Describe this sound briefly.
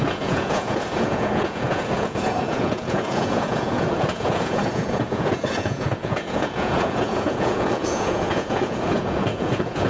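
Indian Railways passenger train running, heard from the open doorway of a coach: a steady rumble with the wheels clattering irregularly over rail joints and points.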